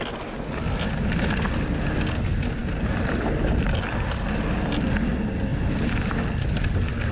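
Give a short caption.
Trek Rail 7 electric mountain bike riding a dirt trail: wind buffeting the microphone and the tyres rumbling over the ground, with short clicks and rattles from the bike. It comes in louder and quieter stretches.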